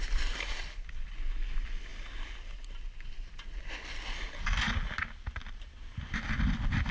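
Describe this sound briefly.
A snowboard scraping and hissing over snow during a downhill run, with a steady rumble of wind on the microphone. A few louder scrapes and bumps stand out.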